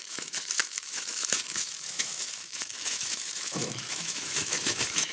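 Plastic bubble wrap crinkling and crackling as it is pulled open and unwrapped by hand, a dense run of short crackles.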